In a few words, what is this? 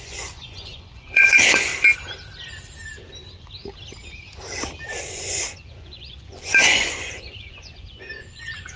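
kettlebell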